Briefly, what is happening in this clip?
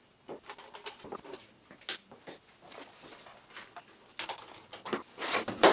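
Irregular knocks and clatter of hoses and fittings being handled.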